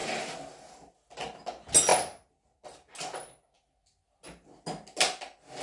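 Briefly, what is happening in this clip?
Handling noises.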